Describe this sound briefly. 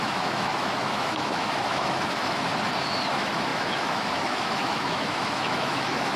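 Steady rushing of river water.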